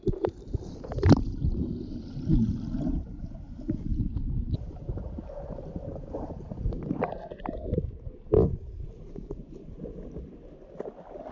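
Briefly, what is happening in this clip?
Sea water sloshing and gurgling around a camera at and just below the surface, muffled and dull, with irregular knocks and splashes.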